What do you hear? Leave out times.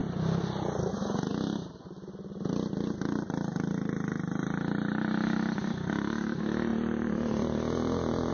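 Go-kart engine running hard as the kart laps a dirt track, its note climbing and falling over and over as it speeds up and slows for the turns, with a few short, deeper drops where the throttle comes off.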